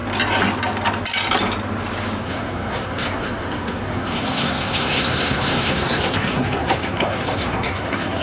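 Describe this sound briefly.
Kitchen tap water running briefly into a stainless steel sink.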